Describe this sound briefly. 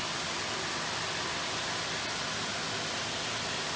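Intorex CNC wood lathe running and machining a square tapered timber leg.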